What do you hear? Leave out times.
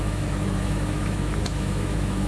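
A steady low machine hum from the running 3-ton-a-day tube ice machine.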